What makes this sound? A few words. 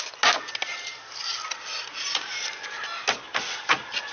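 mallet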